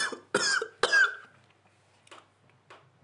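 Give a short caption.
A man coughing and gagging: a long noisy breath.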